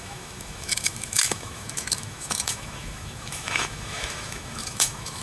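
A handful of sharp, separate clicks and taps, the loudest about a second in: a metal spoon knocking against a ceramic bowl of basting sauce.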